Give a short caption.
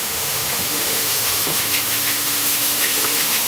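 Pressure-washer jet spraying water onto a car's wheels and bodywork: a steady loud hiss of spray.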